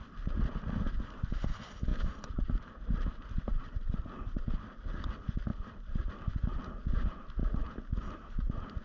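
Footsteps walking along a forest dirt trail, a steady dull thud about twice a second.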